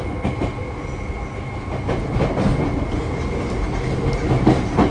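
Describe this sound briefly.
Seibu 2000 series electric commuter train running, heard from inside the car.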